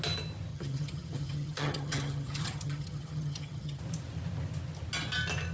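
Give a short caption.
Metal fire tongs clinking as hot coals are lifted from a wood stove and set on top of a brass samovar: a few sharp clicks and knocks.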